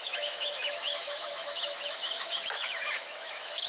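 Several wild birds chirping and calling, quick high chirps over a lower note that repeats steadily throughout. A single sharp click cuts through about two-thirds of the way in.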